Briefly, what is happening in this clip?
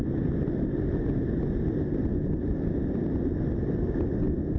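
Mash Cafe 400 single-cylinder motorcycle engine running at road speed, mixed with wind noise on the microphone.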